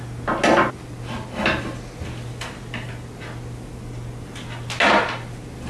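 Plastic hand spring clamps clacking as they are snapped onto a rope-wrapped plastic ring: a few separate sharp clacks, the loudest near the end.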